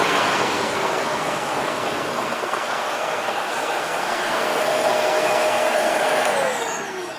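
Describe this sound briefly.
Vacuum cleaner running with a loud rushing airflow.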